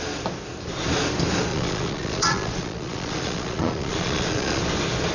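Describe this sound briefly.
A metal spoon stirring and mashing a raw ground beef mixture in a stainless steel bowl, with three sharp clinks of the spoon against the bowl.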